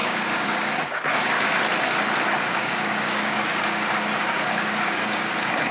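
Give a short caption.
Food processor running, grinding whole eggs with their shells into a liquid.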